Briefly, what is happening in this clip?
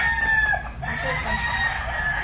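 Rooster crowing.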